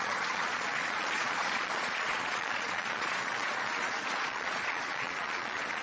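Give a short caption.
Audience applauding.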